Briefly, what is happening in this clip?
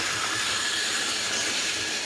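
Battery-powered Fisher-Price TrackMaster Skarloey toy engine running along plastic track: its small motor and gears whir steadily, with a thin high whine.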